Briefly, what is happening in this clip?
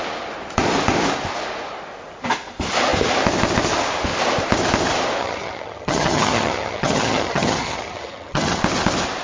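AR-15-style semi-automatic rifles fired in quick strings of shots, with short pauses between strings.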